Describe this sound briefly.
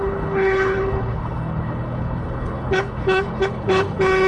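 Passing trucks with engines running, sounding their horns repeatedly: a string of short toots and several longer held blasts, mostly at one pitch, over steady road traffic noise.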